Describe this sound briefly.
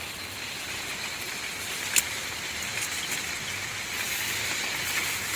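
Nylon cast net and grass rustling as a caught rohu is worked free of the mesh by hand.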